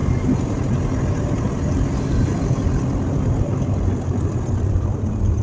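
Truck engine running and tyres on the road while driving, heard from inside the cab as a steady low rumble.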